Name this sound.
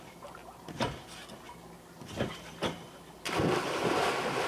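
trampoline splash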